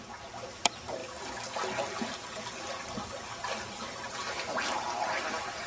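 Swimming-pool water splashing and sloshing in small, irregular splashes as bodies move through it, with a single sharp click about half a second in.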